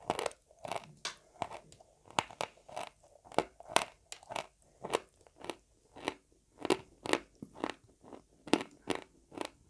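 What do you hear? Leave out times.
Close-miked chewing of dry white chalk.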